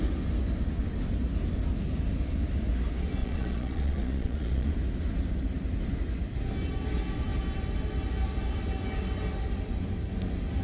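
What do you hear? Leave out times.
Freight cars of a Norfolk Southern mixed train, tank cars and covered hoppers, rolling past with a steady heavy rumble. The locomotive's air horn sounds three long blasts over it.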